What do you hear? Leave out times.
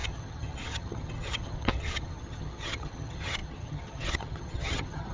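A knife cutting through fresh, fibrous palm heart.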